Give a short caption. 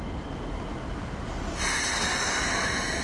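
Keikyu 2100 series electric train starting away from a station stop.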